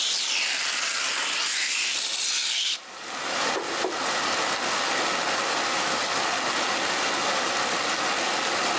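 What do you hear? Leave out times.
Large shop drum sander running, its spinning sandpaper drum grinding down a carved mandolin top as the top is fed under it: a steady noisy sanding sound broken by several short gaps.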